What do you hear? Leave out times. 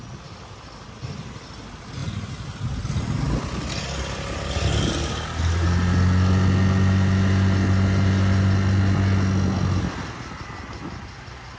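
A 150cc Chinese motor scooter's engine running under way.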